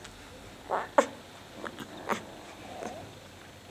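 Leonberger puppy at the teat making short squeaks and grunts, about five in all, spread across a few seconds. A sharp click a little after one second is the loudest sound.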